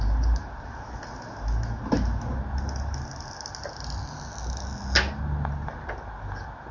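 A thin clear plastic screen-protector sheet being handled and flexed, crackling with two sharp clicks, about two seconds in and again about five seconds in, the second the louder.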